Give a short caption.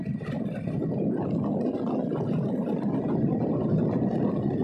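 Wind rushing and buffeting over the microphone of a motorcycle rider's phone, with the motorcycle's engine running underneath.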